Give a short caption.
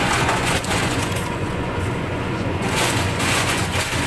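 A plastic bag crinkling and rustling over a frying pan, in irregular crackly bursts.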